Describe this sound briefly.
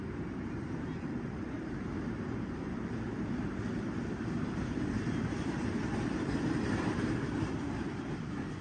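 Vintage R1/9 subway cars running through an underground station.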